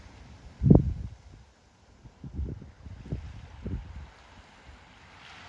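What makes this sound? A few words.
wind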